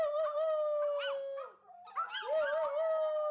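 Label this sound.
dog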